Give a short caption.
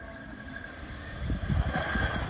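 Hi-rail pickup truck rolling along the railroad track past the crossing.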